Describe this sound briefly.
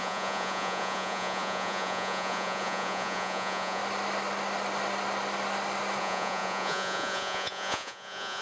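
Two Bullfinch pencil-flame gas torches hissing steadily on a Bench Source automatic brass-annealing machine, over a steady low hum from the machine.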